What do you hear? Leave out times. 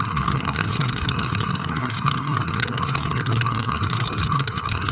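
Steady bicycle riding noise on a packed-snow path, picked up by a camera fixed to the bike: an even rushing noise with no distinct events.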